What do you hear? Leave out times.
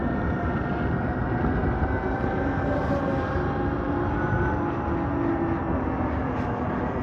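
Whine of several electric motors from e-bikes and electric skateboards riding together, the pitches drifting up and down with speed, over a steady wind and tyre rumble.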